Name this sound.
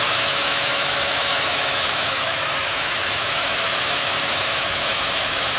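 angle grinder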